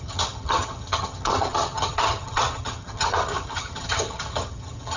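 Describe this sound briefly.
An HO slot car being unboxed: irregular sharp clicks and snaps of its packaging being handled and opened, with short stretches of rustling.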